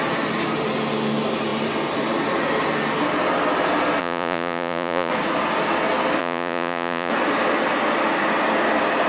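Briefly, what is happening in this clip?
Sanitaire SC679J commercial upright vacuum cleaner running steadily on carpet, its motor noise topped by a thin, high steady whine, as it picks up clumps of dust and lint.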